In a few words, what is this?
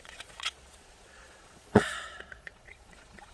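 pouring drink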